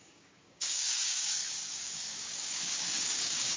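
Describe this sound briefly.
Compressed-air paint spray gun hissing steadily as paint is sprayed in passes, cutting off briefly when the trigger is released.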